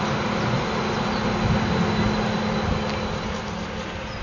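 Electric trams at a stop: a steady hum with a thin high electrical whine from the trams' running equipment, easing off a little toward the end.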